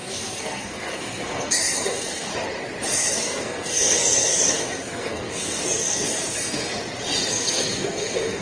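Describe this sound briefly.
Freight train of loaded military flatcars rolling past close by: steel wheels running and clattering over the rail.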